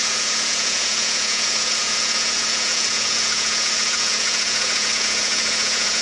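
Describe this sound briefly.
Mercedes-Benz W220 S350's 3.7-litre V6 idling steadily, heard from above the open engine bay, with a steady high-pitched hiss over the engine note.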